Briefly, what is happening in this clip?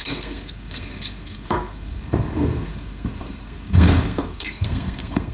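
Screwdriver clinking and scraping against the inside of a steel oil filter canister as it pushes the retaining clip down the centre bolt. Scattered sharp metallic clinks, some ringing briefly, between quieter scrapes.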